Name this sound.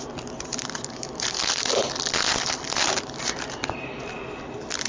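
foil wrapper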